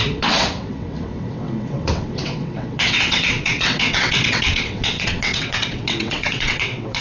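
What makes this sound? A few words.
toy rattle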